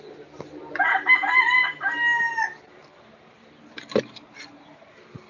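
A rooster crows once, a call lasting nearly two seconds, followed a little later by a single sharp knock.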